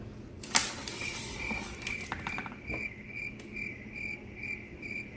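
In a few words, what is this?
cutlery drawer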